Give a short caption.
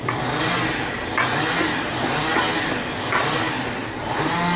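A person eating rice by hand: chewing and mouth sounds, with hands working the food on a ceramic plate and five short, sharp clicks.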